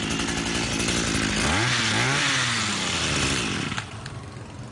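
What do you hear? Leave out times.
Hitachi handheld brush cutter's small petrol engine running smoothly on test.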